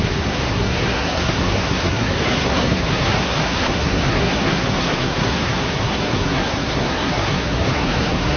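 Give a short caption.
High Force waterfall on the River Tees in spate: loud, steady rushing of heavy water plunging over the rock face and churning in the pool below.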